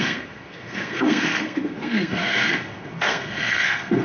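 Shovel scraping into a pile of sand and gravel as buckets are filled, several gritty scrapes about a second apart.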